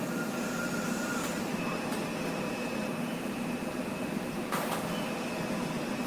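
Flat-bed screen printing machine running: a steady mechanical hum with a thin high whine, while its screen frame lifts off the print bed, and a sharp click a little under five seconds in.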